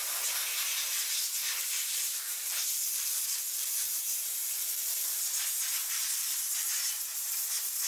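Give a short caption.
Compressed-air blow gun hissing in a long, loud, steady blast, with small flickers as the nozzle moves, blowing dry fire-extinguisher powder off an engine block.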